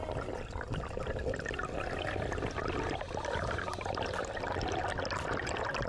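Water splashing and bubbling close to the camera, a dense crackling wash with many small pops.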